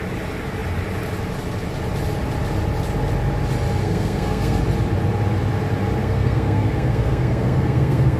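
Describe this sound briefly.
Mercedes-Benz Citaro bus heard from inside the passenger cabin while under way.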